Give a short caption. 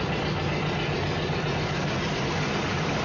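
Small garden tractor engine running steadily, hitched to a pulling sled, with an even low hum that holds without rising or falling.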